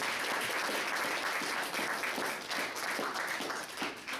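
Audience applauding: a roomful of people clapping together, dying away near the end.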